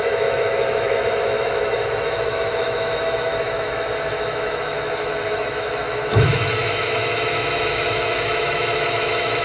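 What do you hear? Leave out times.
ABS SM-80T spiral mixer, a three-phase electric dough mixer, running empty with a steady hum.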